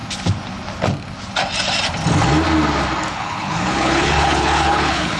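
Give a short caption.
A few sharp knocks, among them a van's rear door shutting.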